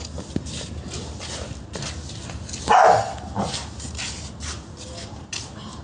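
A pit bull barks once about three seconds in, with a smaller sound just after it.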